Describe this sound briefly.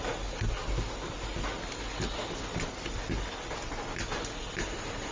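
Screwdriver working the centre screw out of a chainsaw recoil starter pulley: irregular small clicks and taps of the tool against the screw and pulley.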